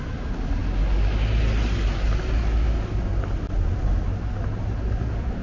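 A vehicle passing on the street, its noise swelling and fading over about two seconds, over a steady low rumble of city traffic.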